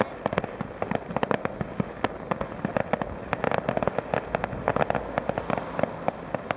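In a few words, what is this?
fireworks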